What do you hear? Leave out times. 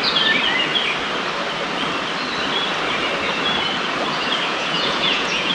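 Steady rushing of river water.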